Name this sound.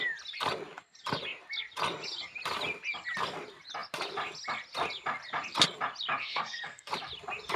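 milk squirting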